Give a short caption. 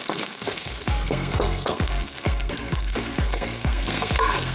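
Egg frying and sizzling in a metal wok while a wooden spatula stirs it, scraping and tapping sharply against the pan.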